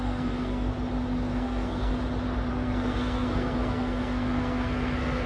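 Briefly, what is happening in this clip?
A steady droning white-noise background: a low rumble and hiss with one constant low hum through it, unchanging in level.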